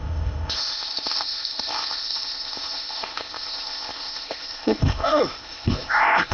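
A low electrical hum cuts off about half a second in and gives way to crickets chirping in a steady, fast, high trill. Over the last two seconds several louder sounds join in, each falling in pitch.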